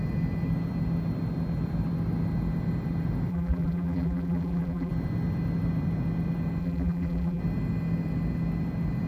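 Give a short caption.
Helicopter in flight heard from inside the cabin: a loud, steady engine and rotor drone with thin, steady high-pitched whine tones above it.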